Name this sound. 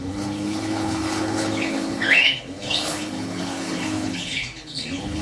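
parrot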